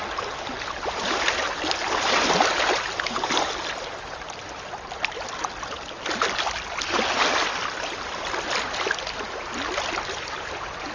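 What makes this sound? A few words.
water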